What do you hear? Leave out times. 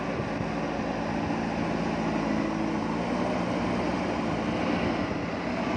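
JCB backhoe loader's diesel engine working under load as its front bucket pushes gravel and soil.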